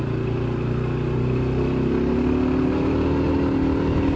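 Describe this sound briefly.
Kymco MXU 250 quad's single-cylinder four-stroke engine running under load while being ridden, its pitch rising and falling with the throttle.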